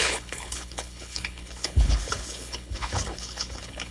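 Close-up chewing of a Hot Cheetos–coated fried chicken sandwich. A crunchy bite comes at the start, then wet chewing clicks and smacks, with a low thump about two seconds in. A steady low electrical hum runs underneath.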